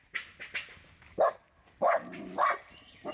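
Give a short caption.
Blue heeler barking: a quick series of short sharp barks.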